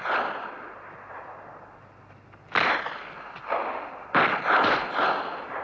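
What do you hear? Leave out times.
Scattered rifle fire in a battle: irregular single shots and clusters, each with an echoing tail.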